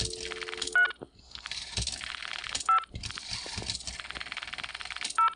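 Steady two-note dial tone heard through the handset, cutting off about half a second in when the first digit registers. The 1960s model 500 rotary telephone's dial then whirs and clicks as it is wound and runs back. Each of three digits ends in a short two-note touch-tone beep, made by the pulse-to-tone converter, which shows the rotary phone is dialling successfully on the modern line.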